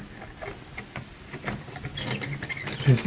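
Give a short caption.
Hand-cranked driftwood automaton working: faint, irregular small clicks and light rattling from its wire crank and shaft of eccentric cams as the figures move.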